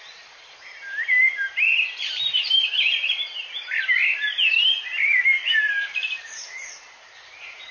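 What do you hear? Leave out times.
Small birds chirping and twittering in a busy, overlapping chorus that swells and thins, over a steady high hiss.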